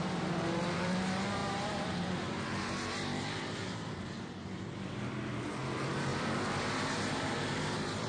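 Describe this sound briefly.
Race car engines going past one after another at a road-course corner, each note climbing in pitch and swelling as the car accelerates away, several times over.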